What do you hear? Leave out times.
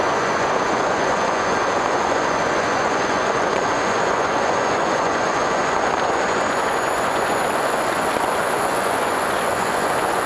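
Electric FPV Raptor 1600mm model airplane in flight, heard through its onboard camera.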